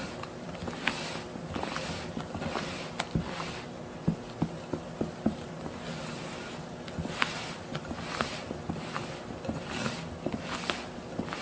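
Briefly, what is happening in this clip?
Silicone spatula folding meringue into cheesecake batter in a glass bowl.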